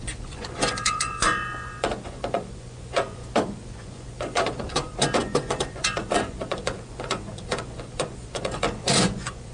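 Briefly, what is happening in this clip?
Paper guides in a printer's paper tray being handled and dropped into their letter-size slots: scattered plastic and sheet-metal clicks and knocks over a faint low hum.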